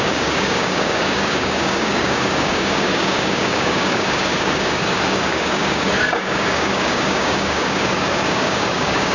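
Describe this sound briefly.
Steady rushing noise of a running bottling-line case conveyor and a large pedestal fan blowing nearby, with a low steady hum underneath. A single sharp click late on.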